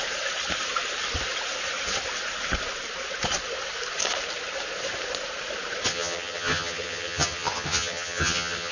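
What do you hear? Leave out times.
A small mountain stream trickling steadily over rocks, with irregular clicks of footsteps on a stony trail.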